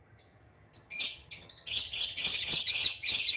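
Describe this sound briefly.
Flock of lovebirds, mostly Fischer's lovebirds, chattering with rapid, shrill, high-pitched chirps.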